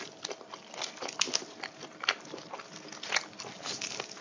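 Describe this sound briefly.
Close-miked chewing and crunching of grilled pork belly wrapped in fresh lettuce and leaves, irregular wet clicks and crunches continuing throughout.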